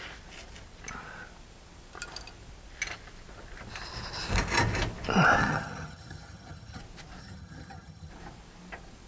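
Hand ratchet wrench clicking in short runs as bolts on the stabilization jack's mount are tightened, with louder knocking and handling noise about four and a half seconds in.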